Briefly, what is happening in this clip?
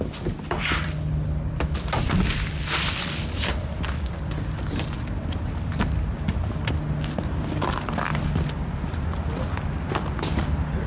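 Footsteps on dirt and handheld-camera handling noise, with scattered clicks and knocks.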